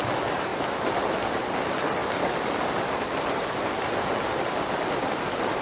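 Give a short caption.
Steady rain sound.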